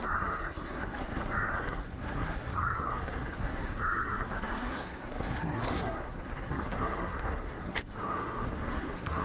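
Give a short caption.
Mountain bike ridden fast down a dirt trail.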